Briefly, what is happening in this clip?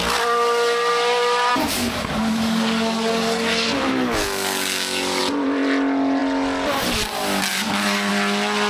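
Hill-climb racing cars, among them an open sports prototype, running hard at high revs up the course.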